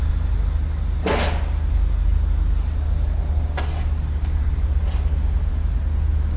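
Metal rattle from a wire pet crate and its steel food bowl as kittens clamber about: one sharp clatter about a second in, then two lighter clicks, over a steady low rumble.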